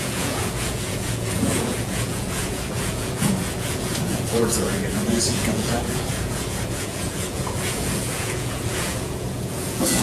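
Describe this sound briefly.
Whiteboard eraser rubbing across a whiteboard in repeated strokes, over a steady low hum.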